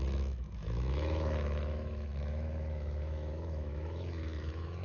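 Off-road buggy engine running hard under load as it climbs a steep dirt bank, dipping briefly just under a second in, then holding a steady engine note.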